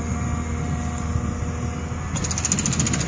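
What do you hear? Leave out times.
Volvo EW160 wheeled excavator's diesel engine running under load with a steady whine as the boom lowers the Herder mowing basket into the ditch.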